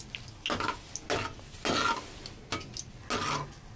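Slotted metal spatula scraping and knocking against a metal frying pan as it stirs and breaks up lumps of melting ghee, about five strokes.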